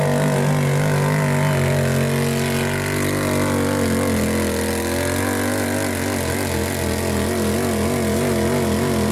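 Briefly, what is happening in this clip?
Can-Am Outlander pulling ATV running hard under load as it drags a weight-transfer sled.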